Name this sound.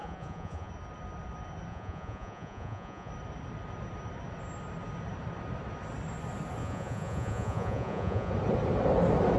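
freight train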